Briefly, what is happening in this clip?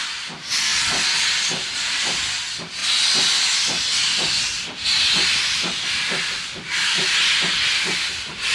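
GWR 9300 class 2-6-0 Mogul steam locomotive No. 9351 pulling away from a stand.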